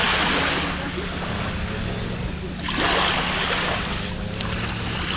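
Small sea waves washing onto a sandy shore, one wash near the start and another swelling up about halfway through, over a steady low rumble of wind on the microphone.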